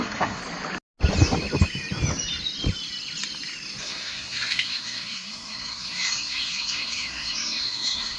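Dusk riverside ambience: many birds chirping with short, quick calls over a steady high insect drone. A few knocks sound about one and a half seconds in.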